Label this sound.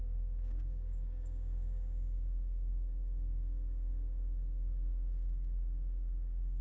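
grape harvester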